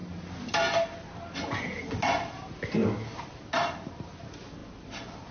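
Metal clanking: three sharp clanks about a second and a half apart, each with a short ring, and fainter knocks between them.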